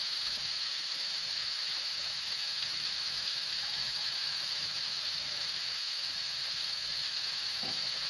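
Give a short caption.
Minced meat and shredded vegetables sizzling steadily in a frying pan, the water having cooked off.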